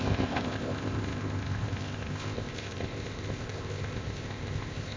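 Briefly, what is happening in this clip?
Mariner 8 hp two-stroke outboard motor running in a test tank. It runs steadily at low speed.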